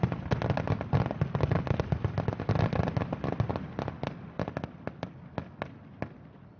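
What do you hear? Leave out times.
Fireworks finale.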